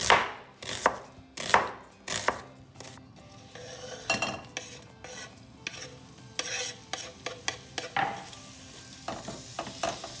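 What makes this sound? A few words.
knife chopping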